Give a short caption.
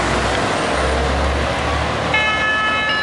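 A fire truck's diesel engine runs low and steady as the truck pulls away.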